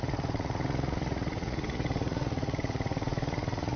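A vehicle's engine running at a steady speed, its firing pulses even throughout.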